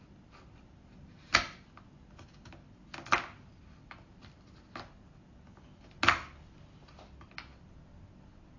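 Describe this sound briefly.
Chef's knife chopping a block of dark chocolate on a wooden cutting board.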